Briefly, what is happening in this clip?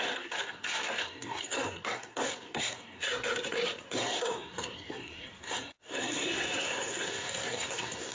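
A slotted steel spoon scraping and clinking against a steel pan while stirring a wet masala, in two stretches of quick knocks. Between them is a steadier stretch of sizzling and bubbling from the masala in the pan.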